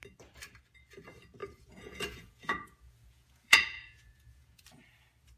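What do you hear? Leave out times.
Metal brake parts clinking and knocking as a pad and caliper are fitted over a car's disc brake rotor.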